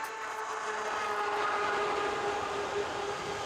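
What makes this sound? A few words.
freight train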